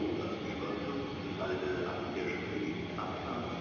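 Regional passenger train moving along a station platform: the steady rumble and hum of the carriages rolling past, with voices murmuring under it.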